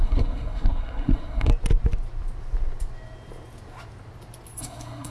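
A run of irregular low thumps and knocks for about three seconds, then a steady low hum from a stationary JR Central 373 series electric car's onboard equipment, with a few faint clicks.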